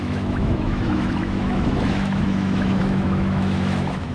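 Someone wading through floodwater, with steady sloshing and splashing under a steady low hum.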